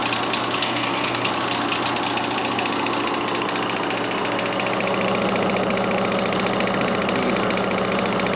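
York condenser fan motor running with a steady hum and a fast rattle over it. The noise is blamed by the homeowner on the motor's bearing going out, and the shaft has some up-and-down play.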